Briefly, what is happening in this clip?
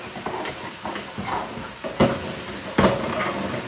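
Thick curry sauce sizzling in a shallow aluminium pan on a gas hob as a long metal spoon stirs and scrapes it, clicking against the pan a few times. The sauce is reduced down and caramelising onto the pan.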